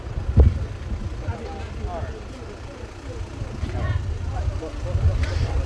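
Rumble of wind and handling on a moving news-camera microphone, with distant voices. A dull thud comes about half a second in and a sharper knock near the end.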